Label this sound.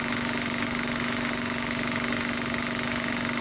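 machine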